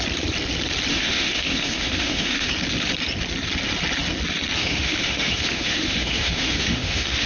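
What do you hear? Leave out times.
Bicycle rolling along a crushed-stone rail trail: a dense, continuous crunching and rattling of tyres and frame on the gravel, with wind rumbling on the microphone.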